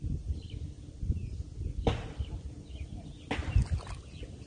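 Cast net being pulled out of shallow pond water, with splashing and dripping. Two sharp splashing swishes come about two seconds and three and a half seconds in, over low rustling from the net and rope being handled.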